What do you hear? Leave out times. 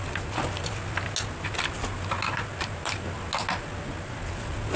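Stacks of paper sheets handled and tapped on a paper cutter's mat: irregular sharp taps and clicks.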